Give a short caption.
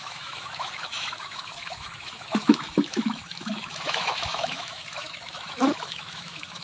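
A crowd of fish churning at a pond's surface: continuous light splashing and trickling water, with a few louder splashes.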